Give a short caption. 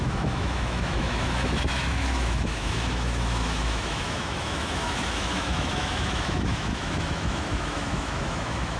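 Street traffic passing close by.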